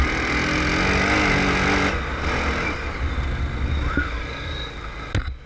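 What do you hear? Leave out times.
Honda TRX500 Foreman ATV engine running as it is ridden over rough ground, its pitch rising and falling with the throttle.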